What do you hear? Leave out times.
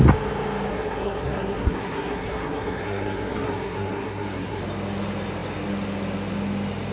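Diesel locomotive engine running steadily with a low, even hum.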